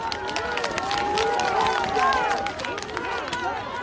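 A rally crowd cheering and shouting together, many voices at once, with scattered hand claps.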